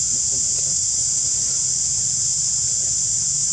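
Steady, high-pitched drone of a chorus of insects, unbroken throughout.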